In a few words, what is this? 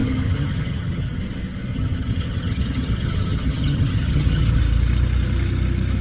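backhoe loader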